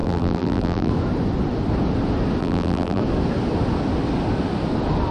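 Steady noise of breaking surf on the beach, with wind rumbling on the microphone.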